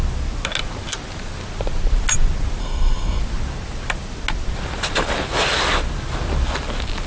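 Sharp clicks from the falling-block action of a Martini-Henry rifle being handled as a cartridge is loaded and the rifle readied to shoot: several clicks, the loudest about two seconds in, then a brief rustle. No shot is fired.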